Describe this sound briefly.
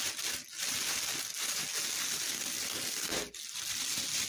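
Clear plastic bag crinkling and rustling as hands squeeze and handle it, in a near-continuous run broken by many brief pauses.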